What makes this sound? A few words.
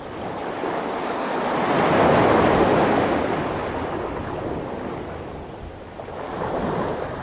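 waves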